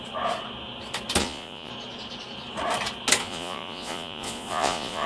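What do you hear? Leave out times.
Plastic shoe-box panels being handled and pushed together, with several sharp plastic clicks.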